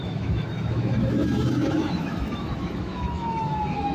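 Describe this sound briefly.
Ambulance siren heard from inside a car cabin.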